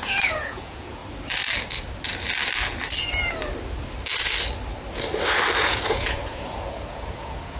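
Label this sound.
cat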